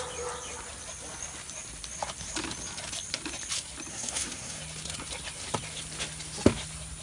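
German Shepherd puppies' paws and claws pattering and scuffling on a concrete patio as they play, faint scattered clicks with one sharper knock about six and a half seconds in.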